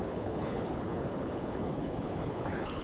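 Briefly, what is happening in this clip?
Steady loud rush of wind buffeting the microphone together with breaking surf, with a few faint short sounds over it.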